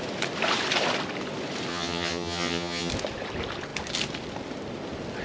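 Dry cattail stalks rustling and crackling as a person wading in shallow marsh water pushes into them and works a muskrat hut, loudest about a second in. Wind buffets the microphone throughout.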